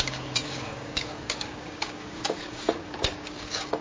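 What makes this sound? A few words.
frying pan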